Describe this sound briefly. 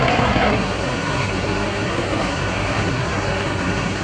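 Steady running of an idling vehicle engine.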